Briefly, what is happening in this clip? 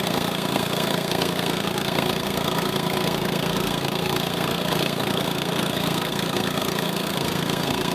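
Small gasoline engine of a towable hydraulic log splitter running steadily, loud and close.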